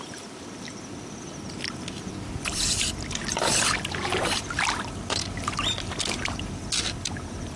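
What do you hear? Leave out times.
Shallow seawater splashing and trickling in irregular short bursts as hands reach in and lift sea snails out of the seagrass, with water dripping back from the hands.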